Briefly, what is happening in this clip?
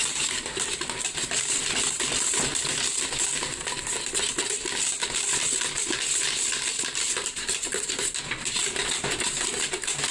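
Large wire balloon whisk beating soft mashed potatoes in a steel pot, its wires clicking and scraping rapidly and continuously against the pot's sides and bottom.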